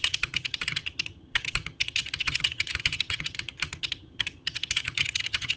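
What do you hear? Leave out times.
Continuous touch-typing on a Mode Loop mechanical keyboard with Sillyworks x HMX Hyacinth V2U switches, GMK Fuji keycaps, an aluminium plate and solid mounting blocks: a dense, even stream of keystroke clacks, broken by a few brief pauses.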